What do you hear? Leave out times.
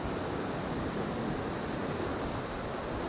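River whitewater rushing steadily over a rocky drop, a continuous loud rush of water.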